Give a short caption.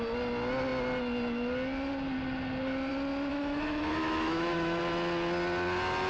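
Racing superbike engine heard onboard at race speed over wind rush.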